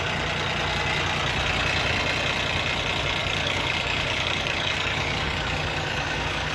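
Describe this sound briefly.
Cummins ISX inline-six diesel idling steadily at operating temperature, heard up close in the open engine bay.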